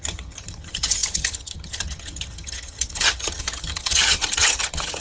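A Panini Revolution Basketball trading-card pack torn open by hand, its wrapper crinkling and ripping. The sound grows louder in the second half, with a few louder rips.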